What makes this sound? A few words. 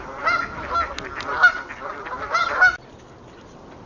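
geese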